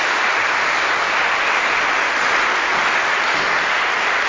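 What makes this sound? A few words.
applause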